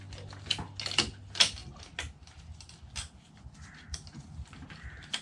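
Irregular light plastic clicks and rustling as a wire harness's bundled wires and plug connectors are handled and fed through the ATV's frame, loudest about a half to one and a half seconds in.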